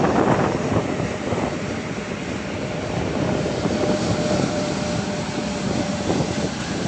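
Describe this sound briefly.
Four-section set of 2ES5K Ermak electric locomotives passing close as it pulls away with a freight train: a loud, steady mechanical din of traction motors, cooling fans and rolling wheels.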